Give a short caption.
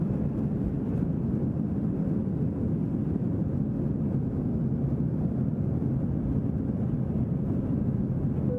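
Airbus A319 cabin noise heard from a window seat over the wing during the takeoff roll and climb-out: the engines at takeoff thrust and the rush of air, a loud, steady, low noise.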